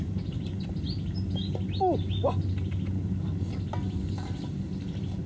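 Birds chirping, with two louder swooping notes about two seconds in, over a steady low hum.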